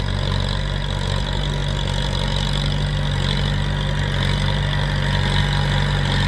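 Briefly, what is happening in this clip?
Diesel engine of heavy earthmoving machinery running steadily.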